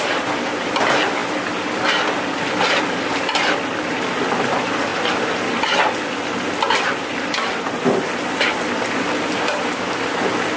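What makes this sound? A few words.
frying pan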